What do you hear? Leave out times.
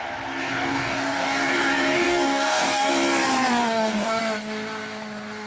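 Classic Lada saloon rally car's four-cylinder engine at high revs, growing louder as the car approaches at speed.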